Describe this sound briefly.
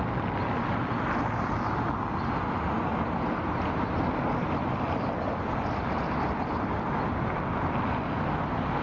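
Steady street noise with a tram approaching on the street track.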